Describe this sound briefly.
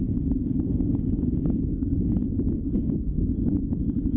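A vehicle's engine running steadily at cruising pace, with a constant low hum, road rumble, and many small clicks and knocks from the road surface.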